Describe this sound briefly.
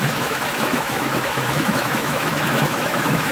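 Steady rush of a flowing stream, with a few sharp clicks.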